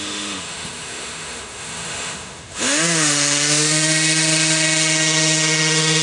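HobbyKing Swamp Dawg RC airboat's 2300kv brushless outrunner motor and 5.5-inch propeller whining at part throttle. It eases off and wavers, dips almost to nothing, then is throttled up sharply about three seconds in to a loud, steady whine as the boat runs close by.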